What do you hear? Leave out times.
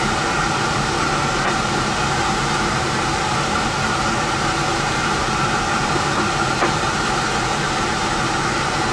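A machine motor running steadily, a constant whine over hiss, with a few faint clicks.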